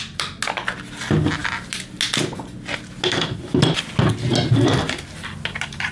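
Plastic case of a laptop battery pack cracking and snapping as it is twisted and ripped apart with tongue-and-groove pliers: a run of sharp cracks and clicks, loudest about three and a half seconds in.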